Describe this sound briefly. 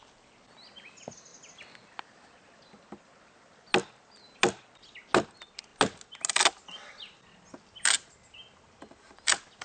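Axe chopping a dry, dead tree branch.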